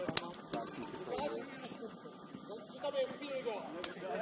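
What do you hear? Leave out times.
Football kicked on an artificial-turf pitch.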